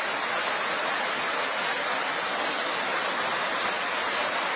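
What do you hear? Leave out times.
Steady, loud rush of fast-flowing floodwater churning through a torrent.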